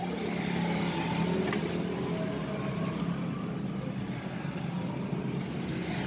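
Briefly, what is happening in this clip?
A steady low engine-like drone, with a few sharp metallic clinks of hand tools against the floor and parts.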